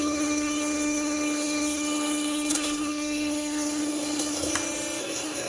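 Vertical hydraulic baler's power unit (electric motor driving the hydraulic pump) running with a steady hum. A few light knocks come about two and a half seconds in and near the end.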